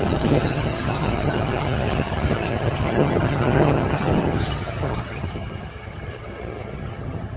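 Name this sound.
train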